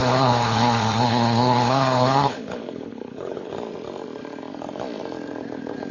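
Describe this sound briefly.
Yamamax Pro mini chainsaw running at full throttle while cutting wood, its pitch wavering as the bar loads and frees.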